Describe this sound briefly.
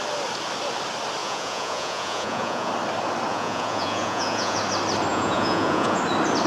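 Steady outdoor background noise.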